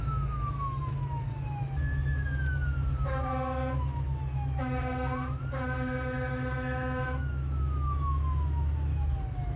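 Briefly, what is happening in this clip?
Fire truck siren cycling.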